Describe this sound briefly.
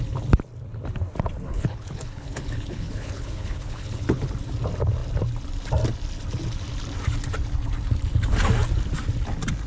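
Fishing boat at sea: a steady low rumble with wind on the microphone, with scattered knocks and clicks.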